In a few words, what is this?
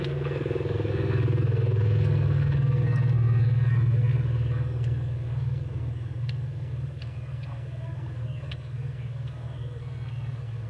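vehicle engine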